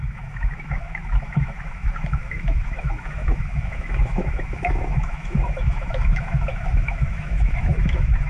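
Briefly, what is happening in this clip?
Muffled underwater sound heard through a camera's waterproof housing.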